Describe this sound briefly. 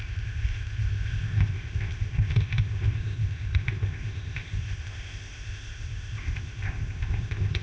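Off-road 4x4 driving slowly down a rough track, heard from the bonnet: a steady low engine rumble with the tyres clattering and crunching over stones and ruts.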